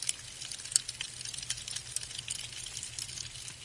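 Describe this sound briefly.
Falling snow pattering: a dense, steady stream of tiny irregular ticks as snow grains land, with a faint steady low hum underneath.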